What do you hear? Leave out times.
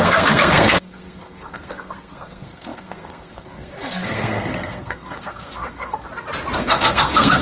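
A flock of chickens clucking, with a flurry of wing flapping as they are chased with a fishing net.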